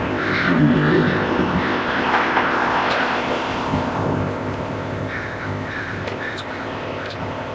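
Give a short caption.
City street ambience with traffic.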